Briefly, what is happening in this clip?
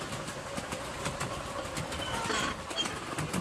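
Miniature railway train running, heard from an open passenger car.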